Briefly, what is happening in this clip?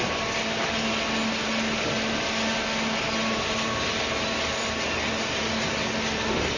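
Horizontal hydraulic cardboard baler and its feed conveyor running: a steady machine drone with a few held whine tones.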